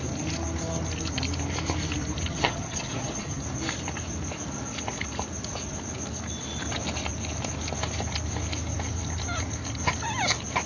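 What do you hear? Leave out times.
Newborn Pomeranian puppies squeaking faintly while nursing, among small rustling and scratching sounds.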